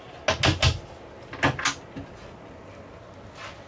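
Wooden interior door of a small truck camper being opened and pushed shut: three sharp clicks and knocks just under a second in, then two more shortly after.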